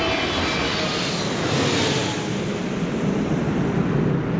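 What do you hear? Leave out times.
Boeing 787-9 on landing approach, its two GEnx-1B turbofan engines passing low overhead.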